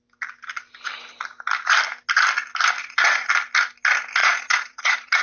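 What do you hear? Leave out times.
Plastic toy fire truck handled in the hand, giving light plastic clicks and rattles.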